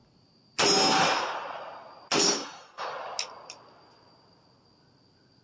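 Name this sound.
gunshot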